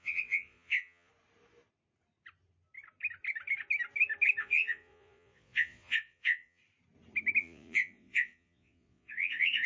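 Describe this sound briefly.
Yellow-vented bulbul (trucukan) singing in full voice.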